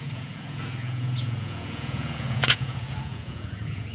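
A connecting-rod bearing cap being fitted under a Mitsubishi 4G18 engine, with a single sharp knock about two and a half seconds in, over a steady low hum.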